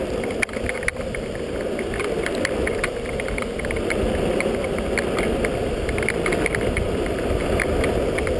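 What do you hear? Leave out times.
Longboard wheels rolling fast on asphalt: a steady rolling roar with frequent small ticks from the road surface, and wind on the microphone.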